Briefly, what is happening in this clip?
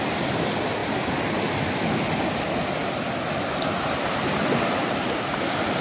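Small waves lapping and washing over a flat rocky lakeshore: a steady rushing that swells and eases gently.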